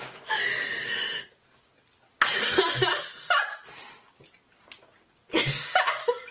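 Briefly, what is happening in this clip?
A woman laughing hard in several separate bursts, with a few short sharp smacks in between.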